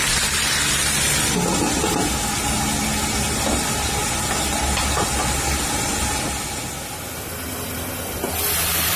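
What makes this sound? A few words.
frying meat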